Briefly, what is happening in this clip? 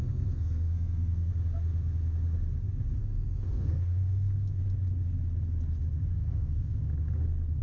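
Warmed-up 1979 Corvette L82 350 V8 heard from inside the cabin as the car pulls away and drives, its low rumble rising and falling with the revs.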